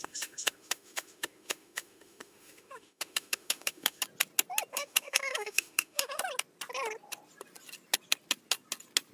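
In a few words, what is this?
clicking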